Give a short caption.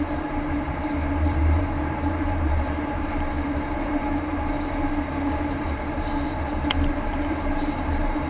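Car cabin noise while cruising at highway speed: a steady low rumble of tyres and engine with a constant hum.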